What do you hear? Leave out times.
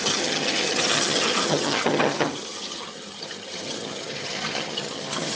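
Water running hard from a kitchen tap into a stainless-steel sink and splashing over a sandblasted aluminium fork yoke as it is rinsed.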